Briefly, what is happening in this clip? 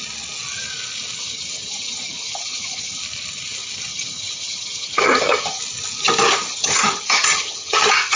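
Chopped onion and tomato sizzling steadily in oil in a metal rice cooker pot, with a steel spoon scraping and clinking against the pot in two long spells of stirring.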